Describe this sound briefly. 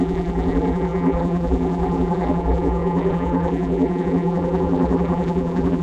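Wind and road rumble on the microphone while riding in city traffic, with a steady hum underneath.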